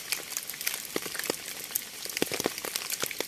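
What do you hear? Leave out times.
Rain falling: a steady hiss with many separate drops ticking irregularly.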